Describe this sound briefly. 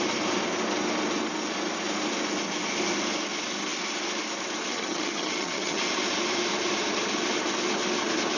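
Gasoline engine of a Harbor Freight portable bandsaw sawmill running steadily at speed while its band blade cuts along a log as the saw head is pushed through by hand.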